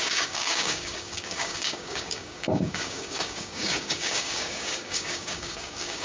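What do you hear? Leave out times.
Packing wrap rustling and crinkling in irregular bursts as it is cut and pulled off a small packed item, a remote control.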